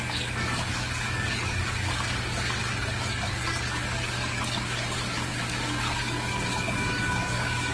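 Steady trickling, running-water sound with a constant low hum beneath it.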